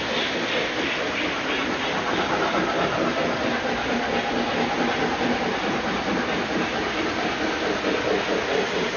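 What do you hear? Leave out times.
Several Lionel model trains running on the layout at once: a steady mix of motor hum and wheels on the track.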